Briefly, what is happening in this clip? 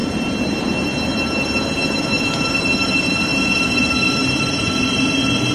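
Thameslink Class 700 electric multiple unit pulling away from the platform. Its traction motors whine.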